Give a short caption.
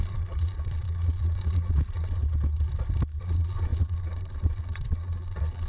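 Wind buffeting the microphone of a handlebar-mounted action camera on a mountain bike descending a rough dirt trail, a heavy steady rumble. Frequent sharp knocks and rattles come from the bike as it runs over the bumpy ground.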